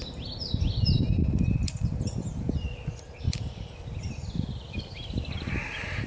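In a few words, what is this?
wind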